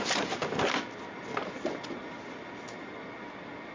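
A folded paper instruction sheet rustling and crinkling as it is handled and folded, loudest in a quick flurry during the first second, then a few faint crinkles.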